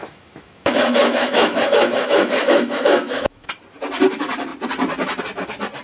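Hand saw cutting wood in quick strokes, about five a second, in two runs; the first stops abruptly about three seconds in.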